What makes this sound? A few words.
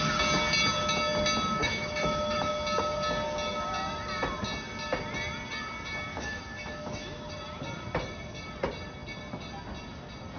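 steam train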